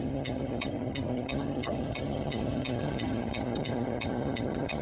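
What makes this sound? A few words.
turn signal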